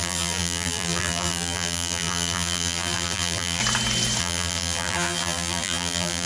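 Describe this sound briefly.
Shell-on shrimp frying in hot oil in a pan: a steady bubbling sizzle with frequent small crackling pops, over a steady low hum.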